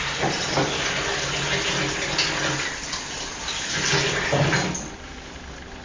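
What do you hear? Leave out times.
Water running from a kitchen tap into a sink.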